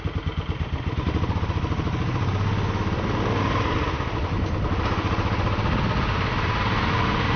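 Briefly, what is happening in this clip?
Royal Enfield Classic 350 BS6's 346 cc single-cylinder fuel-injected engine running with an even pulse of firing strokes as the motorcycle is ridden along a road.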